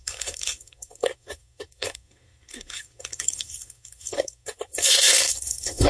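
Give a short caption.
Clear plastic wrap on a product box crinkling and crackling in short scattered bursts as it is handled and pulled open.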